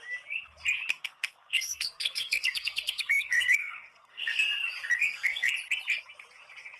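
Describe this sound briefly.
White-rumped shama singing: a string of loud, varied whistled phrases separated by short pauses.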